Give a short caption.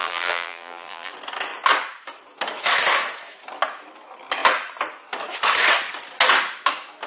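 A showdown rally.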